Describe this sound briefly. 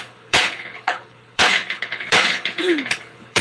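Hammer striking the heads of motor-mounting bolts to drive them into a sewing-machine table top: about eight sharp, irregularly spaced blows, each with a short ring.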